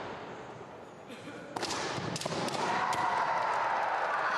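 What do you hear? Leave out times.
Kendo bout: sharp knocks of bamboo shinai and thuds of bare feet stamping on a wooden floor, with high shouted kiai.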